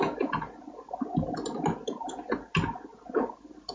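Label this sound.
mouse clicks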